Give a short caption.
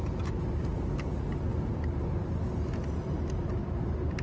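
MTR West Rail Line electric train running away over the points, a steady rumble with a level hum and several sharp clicks as its wheels cross the pointwork.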